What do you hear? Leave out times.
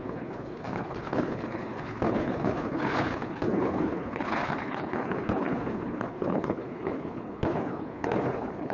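Fireworks and firecrackers going off all around.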